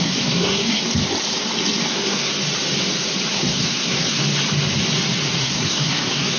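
Tap water running steadily from a faucet and splashing onto a woven bamboo bilao tray as a hand scrubs it over a sink. A light knock sounds about a second in.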